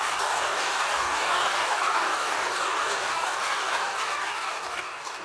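Audience applauding, a steady spread of many hands clapping that dies away near the end.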